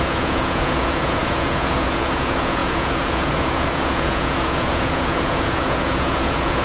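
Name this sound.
computer fan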